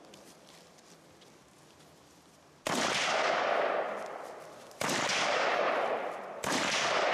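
Three gunshots from a long gun, the first about three seconds in and the others roughly two seconds and a second and a half after it, each ringing out in a long echo that fades over about two seconds.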